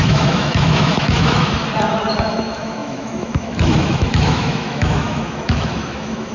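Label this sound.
volleyball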